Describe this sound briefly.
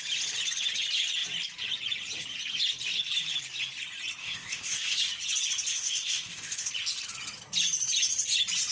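A flock of budgerigars chattering and chirping without a break, a dense high-pitched warble, with a few light knocks mixed in.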